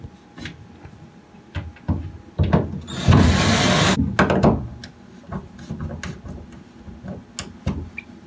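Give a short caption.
Cordless drill driving screws into the wooden frame of an infrared heater panel on a wood-panelled sauna wall.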